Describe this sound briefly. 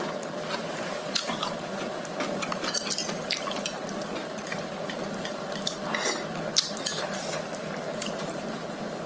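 Eating sounds from a hotpot meal: scattered clinks of chopsticks against a glass dish and the pot, with slurping and chewing, over a steady background hum.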